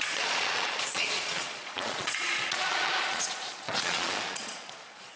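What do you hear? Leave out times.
Martial arts practice on a mat.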